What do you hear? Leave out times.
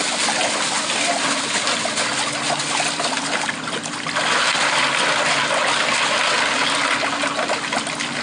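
Ice water trickling and splashing in a metal pail as a hand works in it, with many small clicks of ice.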